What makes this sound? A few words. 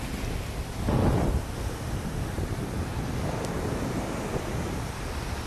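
ocean waves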